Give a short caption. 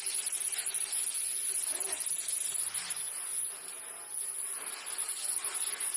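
Countertop jug blender motor running steadily at speed, puréeing fruit into juice, with a high-pitched whine over the churning of the liquid.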